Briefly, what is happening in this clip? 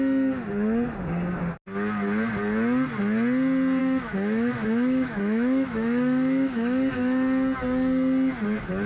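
Mountain snowmobile engine heard from the rider's seat.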